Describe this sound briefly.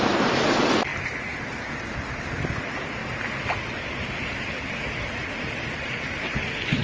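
Muddy floodwater rushing loudly in a steady torrent.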